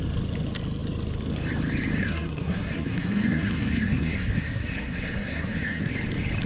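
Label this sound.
outboard motor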